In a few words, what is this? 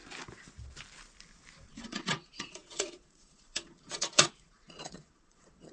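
kitchenware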